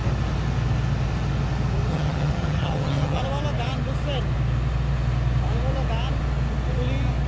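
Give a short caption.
Steady, loud engine drone of the pump machinery sucking sand out of the ship's hold.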